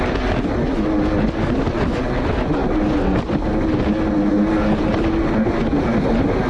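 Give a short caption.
2021 Kawasaki STX-160 jet ski's four-cylinder four-stroke engine running under way, its pitch rising and falling with the throttle.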